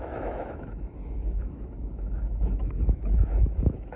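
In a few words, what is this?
wind noise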